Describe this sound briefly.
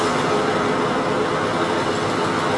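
Honda V6 engine running at a steady idle.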